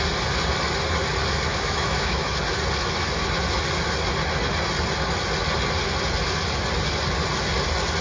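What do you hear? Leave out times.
Steam shovel working hard to throw sparks from its stack, giving a steady, unbroken mechanical rushing noise with no distinct beat.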